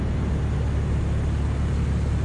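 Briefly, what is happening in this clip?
A vehicle engine running with a steady low drone.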